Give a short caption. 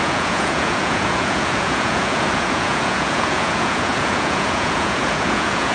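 Fast-flowing river rapids over rocks: a steady, even rush of water.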